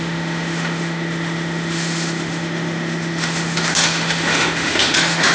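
A steady low hum, then from about three seconds in, a small piece of paper crinkling and rustling as it is unfolded and handled.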